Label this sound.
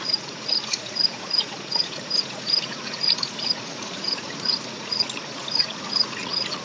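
cricket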